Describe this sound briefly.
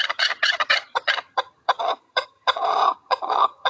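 Young chukar partridge calling from its cage.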